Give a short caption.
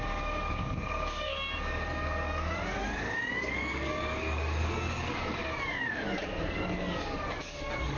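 McNeilus ZR automated side-loader garbage truck on a CNG Peterbilt 320 running while its arm works recycling carts: the engine and hydraulic whine rise and fall in pitch several times as the arm grabs, lifts and lowers carts, with a few short knocks.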